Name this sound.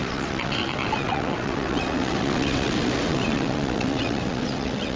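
chick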